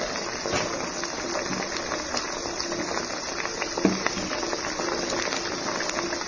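Potato sticks deep-frying in hot rice bran oil: a steady bubbling sizzle full of small crackles and pops.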